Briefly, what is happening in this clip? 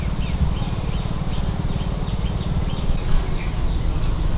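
Rural outdoor ambience: a gusty low wind rumble on the microphone, with faint insect and bird ticks.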